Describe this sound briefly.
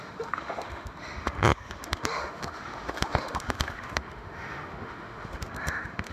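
River water splashing and lapping right at a camera held at the surface by a swimmer.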